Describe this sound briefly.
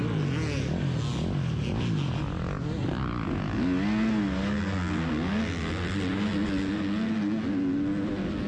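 On-board sound of a motocross bike's engine, revving up and down again and again as the rider accelerates, shifts and backs off through the corners.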